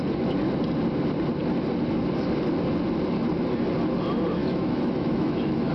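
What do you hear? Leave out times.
Steady low rumble inside an airliner cabin, with the engines and air system running at low power before the takeoff roll.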